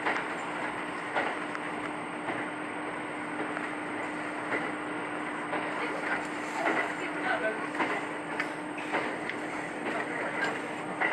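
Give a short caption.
Cabin noise of a moving diesel railcar: a steady running hum with irregular sharp clicks of the wheels over the rails.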